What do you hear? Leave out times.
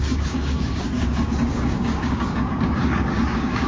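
Small boat's engine running with a steady low hum.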